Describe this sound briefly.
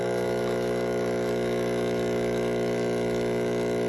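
Espresso machine pump humming steadily while pushing water through the coffee puck during the shot.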